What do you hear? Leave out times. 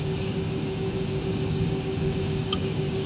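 Steady cabin noise inside an Airbus A320-family jet airliner on the ground, with a constant low hum over an even rumble.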